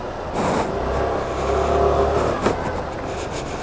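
Motor scooter engine pulling away and accelerating, swelling over a couple of seconds and then easing off, with street traffic noise.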